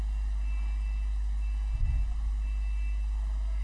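Steady low hum of the recording's background noise, with a soft low bump about two seconds in.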